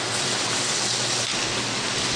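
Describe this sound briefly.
Hotteok frying in oil on a flat griddle, a steady sizzle like rain, with a few light clicks and a low steady hum underneath.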